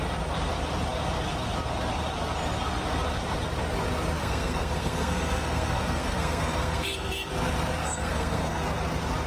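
Steady noise of heavy street traffic close by, with the low hum of a large bus engine running alongside and a murmur of crowd voices.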